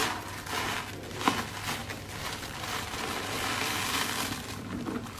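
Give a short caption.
Soaked, mushy soap squeezed and squished by fingers: a dense, wet crackling and crinkling.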